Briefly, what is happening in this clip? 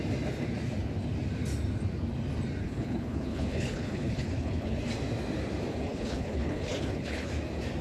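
Intermodal freight train's well cars rolling past: a steady rumble of steel wheels on rail, with the clickety-clack of wheels over rail joints and occasional sharp clicks.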